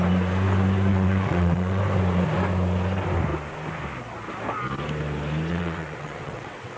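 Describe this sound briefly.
UAZ-469-type off-roader's engine revving hard under load in mud.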